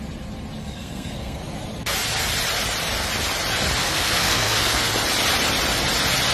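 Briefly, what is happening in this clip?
Gale-force storm wind buffeting the microphone with a low rumble.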